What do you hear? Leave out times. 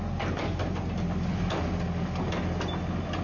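Old Caterpillar hydraulic excavator's diesel engine running steadily under work, a low even drone.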